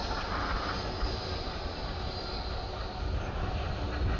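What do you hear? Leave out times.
Bombardier Primove battery-powered low-floor tram running past on its rails.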